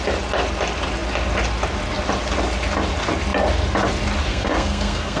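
Spatula stirring and scraping chopped tomatoes and cashews as they sauté in a nonstick kadhai: irregular scrapes and taps against the pan, a few louder knocks, over a low sizzle. The tomatoes are frying in their own released juice until soft.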